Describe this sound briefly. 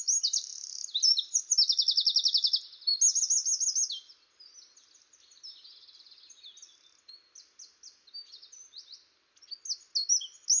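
A songbird singing.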